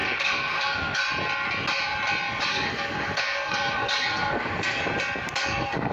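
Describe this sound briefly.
Aarti bells and cymbals rung continuously.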